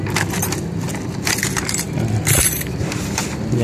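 A ring of keys jangling as one key is pushed into a laptop optical drive's emergency eject hole, with a series of small clicks and rattles. A sharp click about two and a half seconds in, as the drive tray is released.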